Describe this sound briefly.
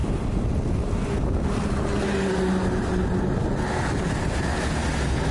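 Passenger train running at speed: a steady rumble with strong wind buffeting the microphone held out of the carriage window.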